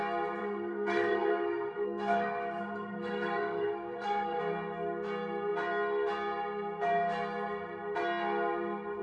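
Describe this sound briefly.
Petit & Fritsen bronze church bells from 1948 (F, A-flat and B-flat), swinging on straight axles and ringing together in a full peal.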